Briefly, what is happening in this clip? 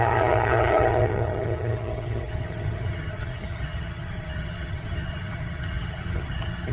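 EMD GP40WH-2 diesel locomotive approaching, its air horn sounding the grade-crossing signal: long, long, short, long.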